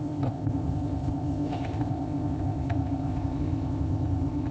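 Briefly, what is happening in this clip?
GBC HeatSeal H200 pouch laminator running, its roller drive motor giving a steady hum as a laminating pouch is pulled through the heated rollers, with a few faint ticks.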